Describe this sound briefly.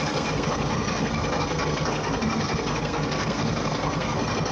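Steady, unchanging background hum of a running motor, with a low drone.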